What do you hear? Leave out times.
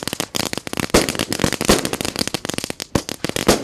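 Aerial fireworks going off in a rapid, continuous barrage of bangs, many bursts overlapping, with only brief lulls.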